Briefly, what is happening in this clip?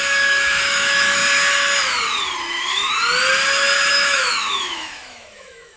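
Eufy HomeVac H11 cordless hand vacuum starting up with a rising whine and running while vacuuming crumbs off a tabletop.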